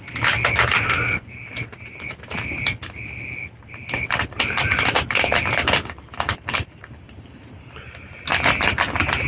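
Plastic spice packet crinkling and rustling in three bursts of quick, crackly strokes as chilli powder is shaken out of it onto chicken in a steel bowl.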